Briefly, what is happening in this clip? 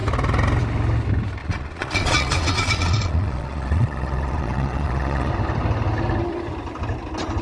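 Swaraj 735 XT tractor's diesel engine running steadily.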